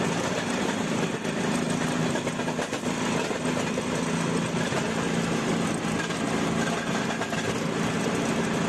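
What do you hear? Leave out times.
Railway motor trolley running along the track: a steady engine hum under the loud, continuous rumble of steel wheels on the rails, with sharp clacks now and then as the wheels cross rail joints and points.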